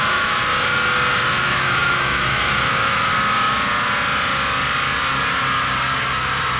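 Big-turbo Toyota 2JZ-GTE engine in a Nissan Cefiro running on a chassis dyno just after a wastegate-test pull, its revs having dropped back. It runs as a loud, steady drone with higher whirring tones that slowly fall in pitch.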